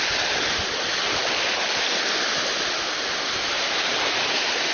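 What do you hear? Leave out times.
Ocean surf washing in swells, with wind gusting on the microphone.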